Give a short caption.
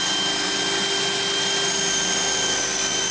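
Cordless drill started in a few short trigger blips.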